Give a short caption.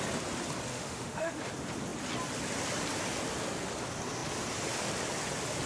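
Steady wind buffeting the microphone over sea waves washing in the shallows, with a few faint voices.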